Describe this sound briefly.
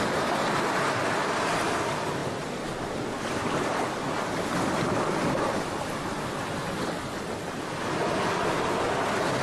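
Small ocean waves washing up on a sandy beach.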